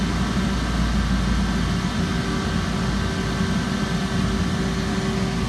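Steady mechanical hum of a Lochinvar Power-Fin water heater's combustion blower fan, running on as the burner shuts down after its gas supply has been cut off; a steady low tone joins about one and a half seconds in.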